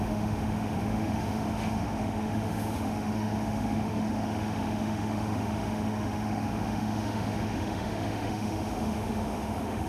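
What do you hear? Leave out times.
Heavy diesel engines of a Komatsu PC1250 hydraulic excavator and a Komatsu HD465 dump truck running steadily while the excavator loads the truck with soil. The sound is a deep, continuous rumble.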